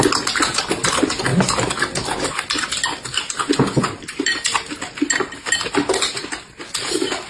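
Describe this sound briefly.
Fast eating: chopsticks and spoons clattering and clinking against bowls and plates, with chewing and slurping mouth noises.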